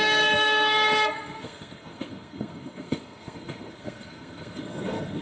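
Train locomotive horn sounding one steady blast of about a second and a half, then the running noise of the passenger coaches on the track, with scattered clicks of the wheels over the rails.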